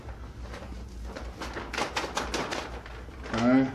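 A clear plastic vacuum-sealer bag crinkling and crackling in quick, irregular bursts as clothes are stuffed into it, with a brief vocal sound near the end.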